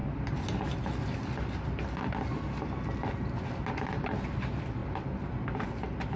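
A utensil clinking and scraping against a bowl while stirring grated sweet potato. The clicks come irregularly, with a few louder knocks about two and four seconds in.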